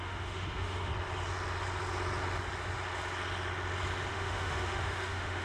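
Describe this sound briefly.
John Deere 7020 four-wheel-drive tractor's turbocharged six-cylinder diesel running steadily under load while pulling a disk harrow, a steady low drone.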